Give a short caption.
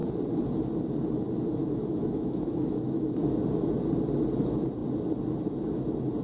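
Steady cabin noise inside a Boeing 737-300 descending on approach to land: an even, deep rushing drone of its CFM56 engines and the airflow over the fuselage, with no distinct events.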